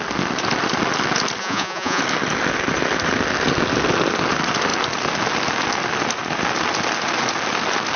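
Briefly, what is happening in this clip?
Steady, fairly loud rain falling: a dense hiss dotted with the ticks of individual drops.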